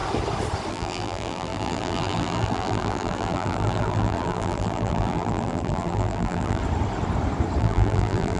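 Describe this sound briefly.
Jet engines of a Boeing 737 MAX 8 (CFM LEAP-1B turbofans) passing overhead on approach to land.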